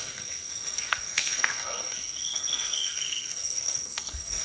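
Forest insects, cricket-like, keeping up a steady high-pitched drone, with a few soft clicks and a faint brief chirp about halfway through.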